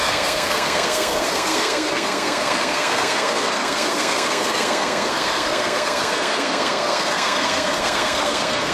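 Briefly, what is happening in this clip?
Freight train cars rolling past over a grade crossing: steady clatter and rumble of steel wheels on rail, with a thin wavering squeal from the wheels.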